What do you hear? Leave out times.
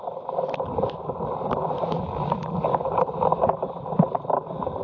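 Steady wind rush on the microphone of a cyclocross bike being ridden at race pace, with many sharp clicks and rattles from the bike jolting over rough ground.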